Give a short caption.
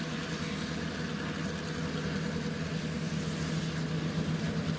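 Vintage EMD diesel locomotives (F7 and GP9 units) hauling a passenger train, engines and wheels making a steady rumble while the horn sounds.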